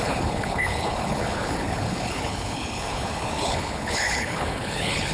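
Electric 1/8-scale RC off-road buggies racing: high motor whines glide up and down in the second half as the cars accelerate and brake, over a steady rush of background noise.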